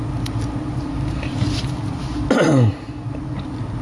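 A man clears his throat once, a short loud sound falling in pitch about two and a half seconds in, over a steady low hum.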